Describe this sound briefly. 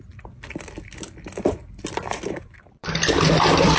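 A puppy eating kibble from a plastic slow-feeder bowl, with scattered small crunches and clicks.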